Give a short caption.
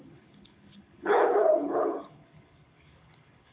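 A dog barking: five barks with uneven gaps and a long pause before the last, which is the loudest.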